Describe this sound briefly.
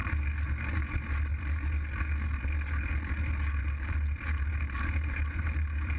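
Loud, steady riding noise from a fat bike on a dirt trail: a low rumble of wind and the fat tyre rolling over packed dirt, picked up through a handlebar-mounted camera.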